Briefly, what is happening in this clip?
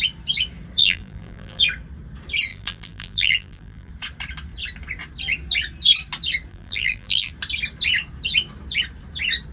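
Pet budgerigars (budgies) chirping non-stop.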